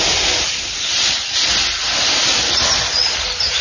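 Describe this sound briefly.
Dry straw rustling in swells as a pitchfork lifts and shakes out loose straw bedding.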